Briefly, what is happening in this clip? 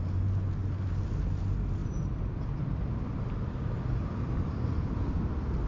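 Steady low engine hum with road noise.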